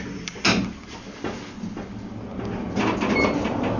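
Otis traction elevator cab setting off: a single knock about half a second in, then the steady hum of the car running as it picks up speed, with a brief thin high tone a little after three seconds.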